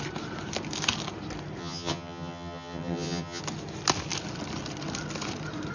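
Plastic wrap on a trading-card hobby box crinkling and crackling as hands turn and unwrap the box. A few sharp crackles stand out over a steady low background hum.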